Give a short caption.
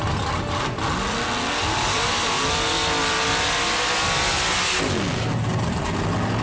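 A naturally aspirated small-block V8 drag-racing pickup revving hard. The engine pitch climbs several times.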